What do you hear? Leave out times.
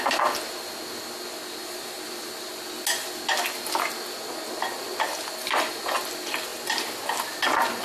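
Wooden chopsticks stirring boiled sweet corn kernels in beaten egg in a glass bowl, clicking and scraping against the glass in irregular taps.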